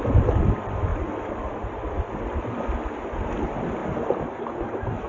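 Water rushing along the hulls of a Hobie Tiger F18 beach catamaran under sail, heard as a steady hiss, with wind buffeting the microphone in low rumbles in the first half-second.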